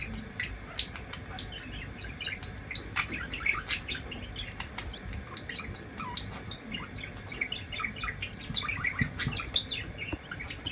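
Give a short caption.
Two-day-old quail chick peeping, with many short high chirps coming on and off, along with light clicking taps as it pecks at crumbled feed on a plastic lid.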